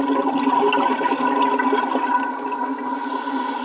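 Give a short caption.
Scuba diver breathing through a regulator underwater.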